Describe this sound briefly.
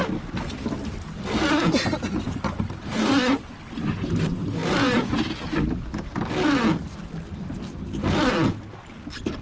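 Oars being worked on a wooden Hozugawa river boat.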